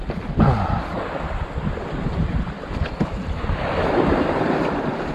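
Sea water washing and splashing, with wind buffeting the microphone; a louder wash of water builds about four seconds in.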